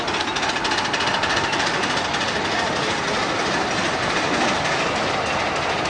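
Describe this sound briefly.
Ride-on miniature railway locomotive hauling passengers along the track, with a continuous mechanical running and clatter.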